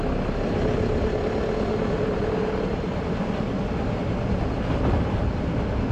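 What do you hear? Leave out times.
Steady road noise of a vehicle driving along a wet dirt and gravel road: tyre rumble and engine run together as an even noise, with no gear changes or stops.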